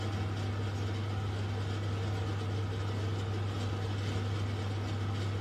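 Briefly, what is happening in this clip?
A steady low hum of room background noise, unchanging throughout.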